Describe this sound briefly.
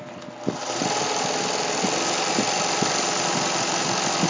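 20U industrial zig-zag sewing machine running at speed, its needle stitching free-motion embroidery through fabric stretched in a hoop.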